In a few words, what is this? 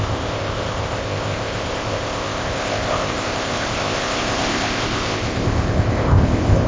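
ocean waves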